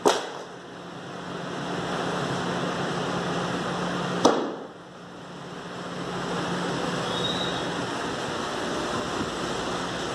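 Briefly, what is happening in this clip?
Thrown hatchet striking a wooden plank target.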